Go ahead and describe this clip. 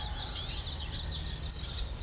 Soundscapes > Nature
Al amanecer (At dawn)
Antes del amanecer en el bosquecito Matero, cerca de las 7:40 am del 16 de abril de 2025. El registro fue realizado con ZOOM H6, usando la cápsula MS (Mid-Side). Luego fue editado con Audacity 3.7.3. Before dawn in the Matero grove, around 7:40 a.m. on April 16, 2025.. The recording was carried out with ZOOM H6, using the MS (Mid-Side) capsule. It was then edited with Audacity 3.7.3. No hay cosa más capaz de hacernos calar en el conocimiento de la miseria humana, como el considerar la verdadera causa de la agitación continua, en que pasan los hombres toda su vida. El alma es encerrada en el cuerpo, para hacer en él una mansión de poca duración. Sabe que no es más que un paso, para un viaje eterno, y que no tiene más que lo poco que dura la vida para prevenirse a él. Las necesidades de la naturaleza le roban una gran parte. No le queda sino muy poco de que poder disponer.